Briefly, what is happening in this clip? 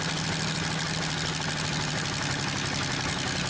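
Chrysler industrial 218 flathead six in a Worthington tractor idling steadily, revived after sitting for decades and now firing on all six cylinders. It has some rattle, which the owner puts down to a bad water pump.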